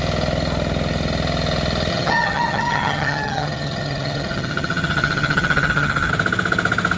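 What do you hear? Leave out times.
Engine of a pagong hand tractor (turtle tiller) running steadily as it works through very soft, wet rice-paddy mud.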